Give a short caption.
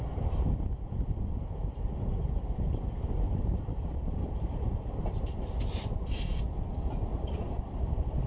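Two GE diesel locomotives, a U23B and a B23-7, each with a 12-cylinder 7FDL engine, running as they move slowly past with a third, shut-down locomotive in tow, wheels rolling on the rails.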